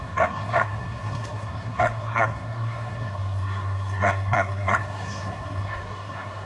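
A dog barking in short quick groups of two or three, seven barks in all, over a low steady hum.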